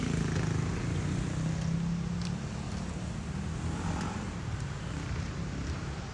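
Loud, steady outdoor noise: a low rumble under an even hiss, cutting in abruptly just after the start.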